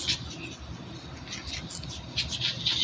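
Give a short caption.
Coarse bath salts shifting and rattling inside a glass mason jar as the jar is tilted and turned by hand.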